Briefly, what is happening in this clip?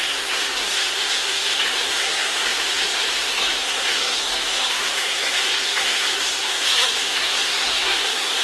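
Cornmeal-coated catfish fillets frying in oil in a cast-iron skillet: a steady crackling sizzle, with a few light clicks of a fork against the pan as the fillets are turned.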